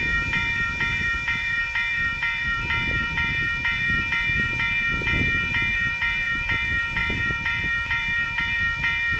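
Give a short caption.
Approaching Union Pacific diesel locomotives sounding their air horn.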